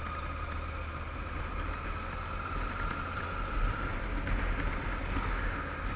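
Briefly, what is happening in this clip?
Yamaha TDM850 parallel-twin engine running while the motorcycle is ridden along, its pitch rising and falling gently with the throttle. A steady low rumble of wind on the camera microphone runs underneath.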